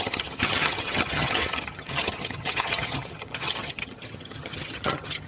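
Packaging being handled: irregular rustling and crinkling with small light knocks.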